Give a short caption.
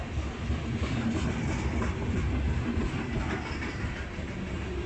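Freight train of railway tank cars rolling past close by. The wheels rumble steadily on the rails and clack over the rail joints.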